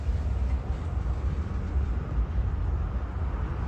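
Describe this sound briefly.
Freight train cars rolling past on the rails: a steady, continuous low rumble.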